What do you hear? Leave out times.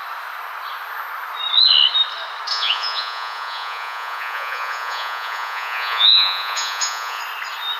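Birdsong.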